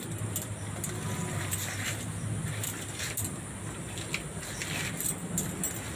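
Ripe palmyra palm fruit rubbed against an upturned woven bamboo basket to scrape out its pulp: soft, irregular scratching and crackling of the fibres on the weave.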